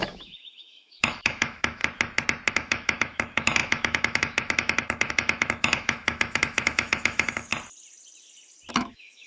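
Rapid, even knocking, about nine knocks a second, starting under one and a half seconds in and stopping near the end; a single short knock comes just before it and another after it.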